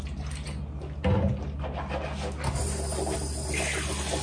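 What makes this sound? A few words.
mouthwash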